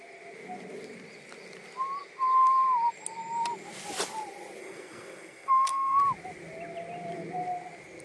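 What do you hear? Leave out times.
A person whistling a slow tune, one held note after another, stepping up and down in pitch.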